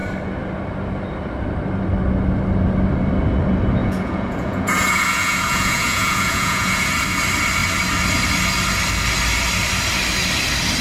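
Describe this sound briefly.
Narrow-gauge container freight train rolling past, wagons rumbling.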